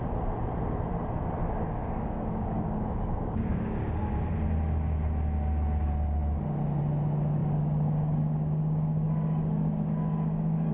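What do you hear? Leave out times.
Turbocharged VW VR6 engine and road noise from inside the car's cabin, running hard at highway speed.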